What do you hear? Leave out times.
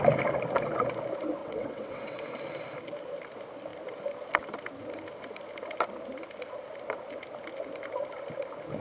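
Scuba diver breathing underwater through a regulator.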